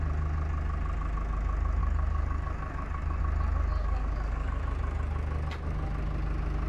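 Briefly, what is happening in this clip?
Powertrac Euro 55 tractor's diesel engine idling steadily.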